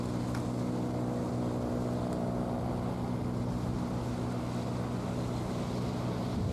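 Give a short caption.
A steady, low engine hum that holds one pitch throughout.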